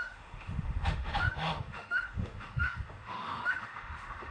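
Domestic geese honking: a string of short, repeated honks, some overlapping.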